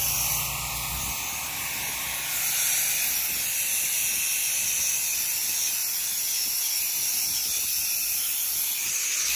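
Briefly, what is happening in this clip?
Soft-wash spray gun and wand hissing steadily as it sprays a mist of sodium hypochlorite cleaning solution onto house siding.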